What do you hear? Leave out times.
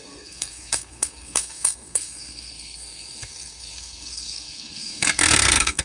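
Sharp, irregular clicks and taps as a plastic fidget spinner is handled and flicked.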